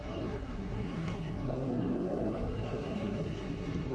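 Motorcycle engine accelerating, heard from the rider's seat over wind and road noise, its pitch climbing about one and a half seconds in. Near the end come a few short, loud rising-and-falling tones.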